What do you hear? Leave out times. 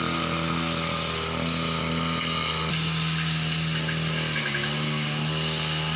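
Backpack brush cutter's small engine running steadily at high speed while cutting grass.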